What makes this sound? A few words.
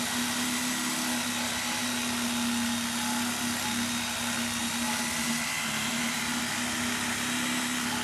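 vacuum cleaner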